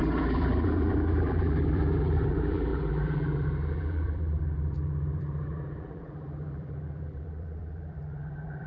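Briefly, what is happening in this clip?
A Douglas C-47A (DC-3) with twin Pratt & Whitney R-1830 radial engines droning as it passes low overhead, its pitch falling as it goes.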